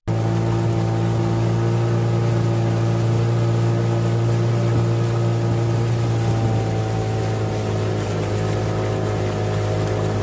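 Outboard motor of a small river boat running steadily at speed, a loud, even engine drone that begins abruptly just under half a second in.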